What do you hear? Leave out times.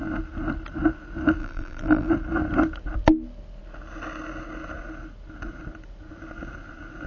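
Muffled sound picked up underwater through a camera's waterproof housing: a steady hum with overtones that swells and pulses in loudness, with many scattered clicks.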